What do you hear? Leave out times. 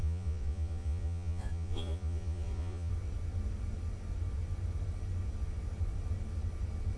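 A loud, steady low rumbling drone with a few faint clinks of glassware.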